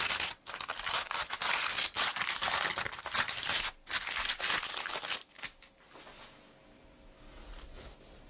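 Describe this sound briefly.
Baking parchment being crinkled, torn and peeled away from a baked loaf cake.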